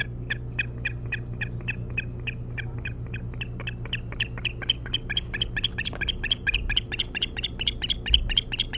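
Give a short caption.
Osprey calling.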